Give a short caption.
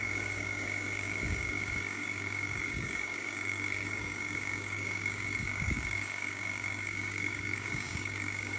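Y106 OCA/LCD vacuum laminating press running a pressing cycle, its vacuum pump humming steadily with a constant high whine on top. A few soft knocks come and go.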